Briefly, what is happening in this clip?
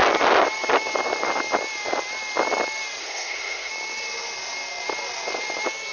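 Angle grinder running with a steady high whine, its disc touching the edge of a brass boat propeller blade in several short bursts of grinding.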